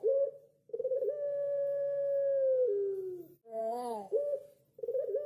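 Puter pelung, a long-voiced Barbary dove, cooing. A short rising-and-falling note is followed by a long, steady held coo that drops a step in pitch near its end. The pattern repeats, with a new long coo starting near the end.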